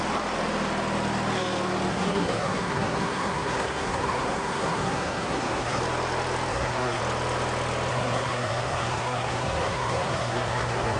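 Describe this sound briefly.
A Craftsman GT garden tractor's engine running steadily as the tractor drives under its own power on freshly changed Hydro-Gear hydrostatic fluid.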